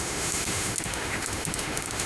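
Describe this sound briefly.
Wood fire crackling and popping in an open fire stand, with irregular sharp snaps over a steady hiss.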